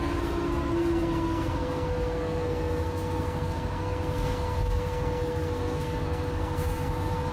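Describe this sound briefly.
Alexander Dennis Enviro 400 double-decker bus heard from inside while under way: a steady low diesel rumble with a high turbo whine on top, its pitch shifting slightly a few times.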